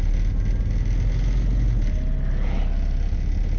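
Steady low engine and road rumble of a 1962 Ford Thunderbird's V8 cruising, heard from inside the cabin. About a second in, a faint tone rises gently in pitch.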